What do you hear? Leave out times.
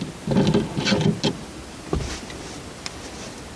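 Toyota Aygo's stock gear-shift knob being twisted off its threaded shift lever by hand.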